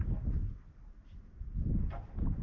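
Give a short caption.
Power drill driving fasteners into wooden roof rafters, running in long bursts of repeated sharp strokes, with quieter scattered clicks and knocks on the timber framing in between.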